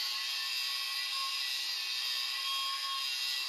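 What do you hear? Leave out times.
Kalibr 755 W angle grinder cutting through 5 mm steel plate with a small, worn-down cutting disc: the motor runs under load with a steady grinding whine that holds its pitch without a break.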